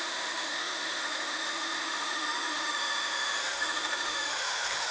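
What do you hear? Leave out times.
Cordless drill running steadily, re-drilling a wire hole through a thin metal mounting plate.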